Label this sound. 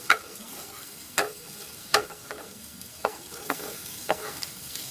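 frying pan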